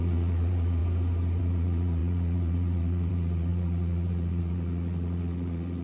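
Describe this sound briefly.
DHC-6-300 Twin Otter's Pratt & Whitney PT6A turboprop engines and propellers in climb power, heard inside the cabin as a loud, steady low drone.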